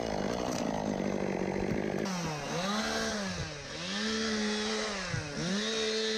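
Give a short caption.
Chainsaw running at full throttle in wood, its engine pitch sagging and recovering again and again.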